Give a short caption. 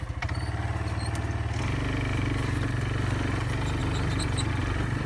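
ATV (four-wheeler) engine running under way while being ridden, its note rising and falling as the throttle changes.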